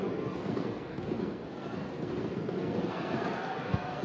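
Football stadium crowd noise, a steady, dense mass of fans' voices. A short low thud near the end comes as a shot is struck.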